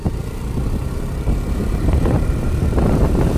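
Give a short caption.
Motorcycle running at steady riding speed, heard from the rider's own camera as a continuous low rumble of engine and road noise.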